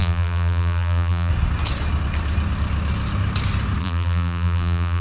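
Large engine idling steadily, a low drone, with a few short hisses over it.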